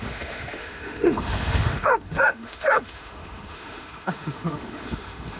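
A dog barking: three short, loud barks in quick succession about one and a half to two and a half seconds in, with fainter yelps before and after.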